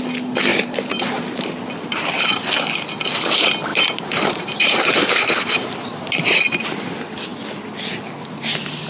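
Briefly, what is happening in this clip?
Hands packing and pressing loose garden soil down by hand.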